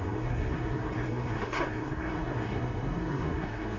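City bus running, heard from inside the passenger cabin: a steady engine drone over a low road rumble.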